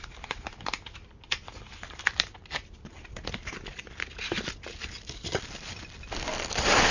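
Cardboard shipping box being torn open: scattered small crackles and tearing of tape and cardboard. About six seconds in comes a louder, longer crinkling of the plastic wrapping as the packed baker is pulled out.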